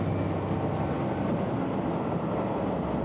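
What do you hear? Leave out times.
Interior running noise of a KiHa 110 series diesel railcar at speed: the diesel engine's steady drone under the noise of the wheels on the rails.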